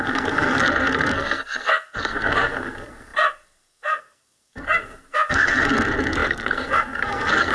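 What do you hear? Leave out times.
A dog barks again and again in short barks. Between them come long stretches of loud, close rumbling noise from a radio-controlled toy car's motor and tyres running over gravel.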